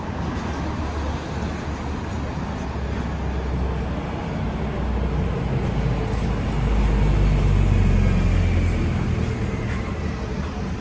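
City street traffic, with a bus passing close by in the road: a low rumble that swells about six and a half seconds in, is loudest for a couple of seconds, and fades again.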